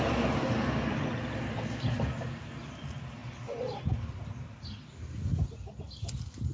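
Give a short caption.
Outdoor sounds.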